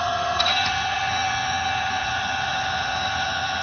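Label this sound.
hair clipper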